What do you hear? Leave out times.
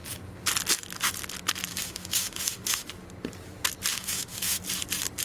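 Leather-soled Sebago beefroll loafers stomping on and grinding paper packets of instant oatmeal against concrete: continuous rapid crunching and crackling as the paper tears and the dry oats are crushed.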